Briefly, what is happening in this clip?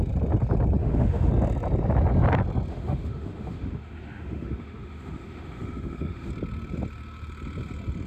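Farmtrac 60 tractor's diesel engine working steadily under load as it pulls a harrow, heard from a distance as a steady drone.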